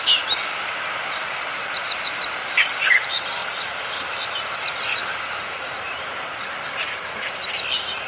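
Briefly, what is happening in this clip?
Steady, high insect drone, typical of crickets or cicadas.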